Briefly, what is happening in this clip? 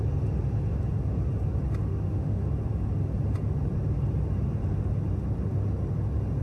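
Cabin noise of a Bombardier CRJ-700 on its takeoff roll and lift-off: the rear-mounted General Electric CF34 turbofans at takeoff thrust over a loud, steady rumble.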